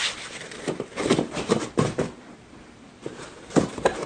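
Soft scraping and brushing of foam strips being laid into a cardboard storage box's tray compartments and pressed down by hand, with two light taps near the end.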